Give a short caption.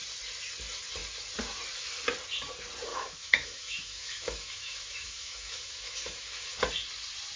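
Minced meat with onion and garlic frying in a metal pot, sizzling steadily, while a spatula stirs it and scrapes and knocks against the pot in irregular clicks.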